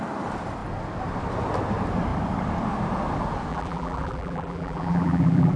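Street traffic: a steady rush of passing cars, with a low engine hum that swells to its loudest near the end as a vehicle goes by.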